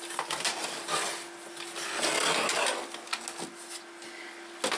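Plastic case of an Aiwa twin-deck cassette boombox being pulled apart and handled: scattered clicks and knocks, a louder scraping rub about two seconds in, and a sharp knock near the end.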